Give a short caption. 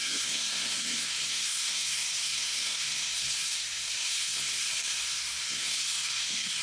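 Marinated meat skewers sizzling over hot charcoal on a grill, a steady crackling hiss.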